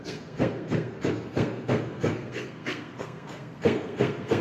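Knife knocking on a cutting board in a steady chopping rhythm, about three strokes a second.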